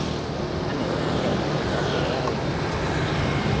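Steady rumble of a moving motorbike, its engine and wind and road noise blending into one even sound while riding through light traffic.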